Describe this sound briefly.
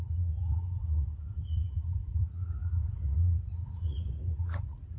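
Wild birds chirping in scattered short calls over a steady low rumble.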